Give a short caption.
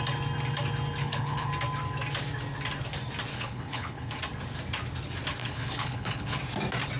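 Antique Girod pendulum wall clock ticking steadily.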